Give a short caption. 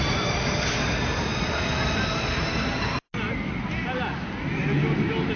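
Steel roller coaster train running on its track overhead, its wheels giving a whine of several steady tones that rise slowly in pitch over a rumble.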